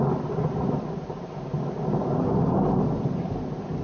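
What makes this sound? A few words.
thunder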